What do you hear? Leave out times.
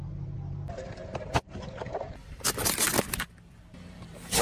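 Car tyre rolling over objects and crushing them, with the car's engine humming low underneath.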